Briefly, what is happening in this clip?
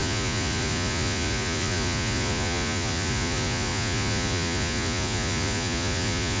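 Anderson Stratos Pro CNC router running, its spindle head moving over a particleboard sheet: a steady, even noise of spindle and dust extraction.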